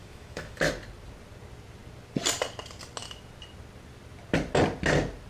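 Clicks and knocks from a Bostitch brad nailer being taken apart by hand: a sharp click about half a second in and a short cluster of clicks near the middle as its piston and driver rod are drawn out. Three louder knocks come about four and a half seconds in as the tool is set down on a wooden workbench.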